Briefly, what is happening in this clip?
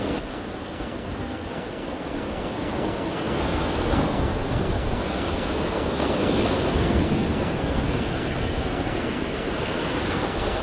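Ocean surf surging and washing against rock cliffs, with wind on the microphone.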